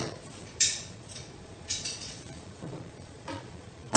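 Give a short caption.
Knocks, taps and scrapes of IKEA Malm chipboard drawer panels being handled and fitted together.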